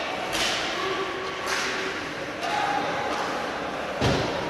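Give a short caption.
A basketball bouncing on a gym floor in irregular thumps.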